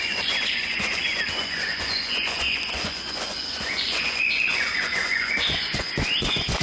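Forest ambience: scattered bird chirps over a steady high insect drone, with a quick run of taps in the last second or so.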